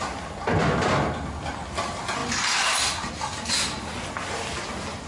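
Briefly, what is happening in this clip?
A small metal wall-mounted display frame being worked with a hand tool.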